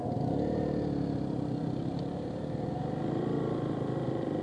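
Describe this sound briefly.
Motorcycle engine running at low road speed, its pitch rising and falling gently with the throttle.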